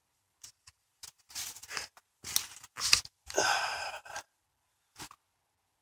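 Irregular rustling and scuffing from a handheld camera being moved and rubbed against clothing, in short bursts of brushing noise with gaps between them.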